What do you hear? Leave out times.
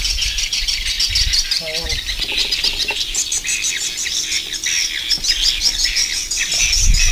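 Handling noises in a small boat as a freshly caught catfish is dealt with.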